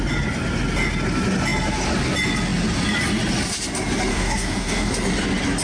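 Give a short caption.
CSX track-geometry train's diesel locomotives approaching and running past.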